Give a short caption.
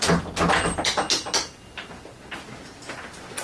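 A string of clicks and knocks from someone handling things and moving about in a small room, with a couple of brief thin high squeaks.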